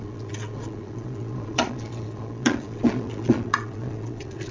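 A plastic serving spoon stirring broth and meat in a stainless steel stockpot, knocking against the pot a few times about two seconds in and again around three seconds, over a steady low hum.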